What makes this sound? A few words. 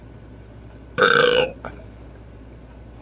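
burp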